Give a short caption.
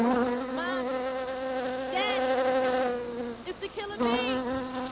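Bee buzzing.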